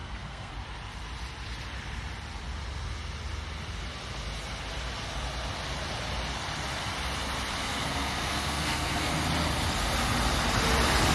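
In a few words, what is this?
truck engine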